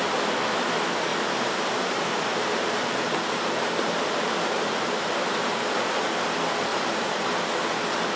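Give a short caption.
Steady, even rushing noise with a faint low hum under it, unchanging throughout, with no distinct events.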